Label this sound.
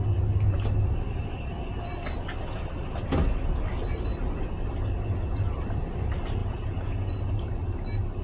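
outboard motor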